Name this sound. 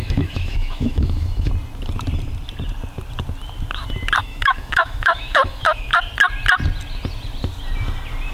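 wild turkey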